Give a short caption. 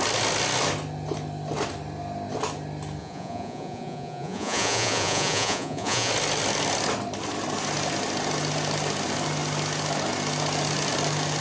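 Industrial sewing machine doing free-motion embroidery, running fast in bursts with short stops as the fabric is moved. Its motor hums steadily through the pauses.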